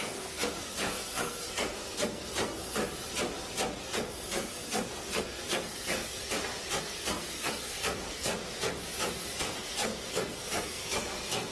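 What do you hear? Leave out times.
Steam locomotive working a train.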